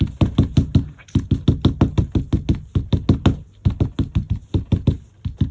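An ink pad tapped rapidly against a rubber stamp mounted in a stamp press, about seven quick taps a second, inking the stamp. There are brief pauses about three and a half and five seconds in.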